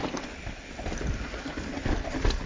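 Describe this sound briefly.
Wind rushing over the camera microphone as a mountain bike descends a dirt trail, with its tyres rolling over dirt and rock and scattered knocks and rattles from the bike over bumps.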